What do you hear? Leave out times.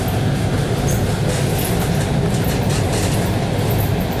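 Suburban train heard from inside the carriage while it runs along the track: a steady rumble of wheels and running gear.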